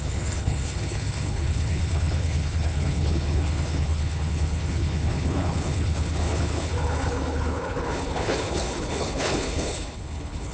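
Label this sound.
train coach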